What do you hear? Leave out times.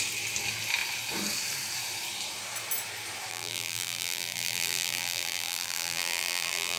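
Rice-flour chegodi rings sizzling as they deep-fry in hot oil in a pan.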